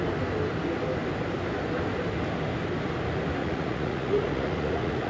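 Steady rumbling ride noise of an MRT-3 train running on the elevated line, with no clear clacks or other sudden sounds.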